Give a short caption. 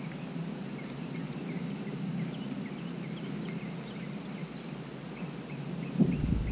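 Outdoor ambience of many small birds chirping over a steady low hum.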